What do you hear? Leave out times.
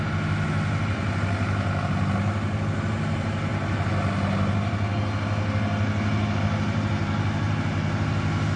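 Tractor diesel engine running steadily under load as it pulls a reversible plough through the ground.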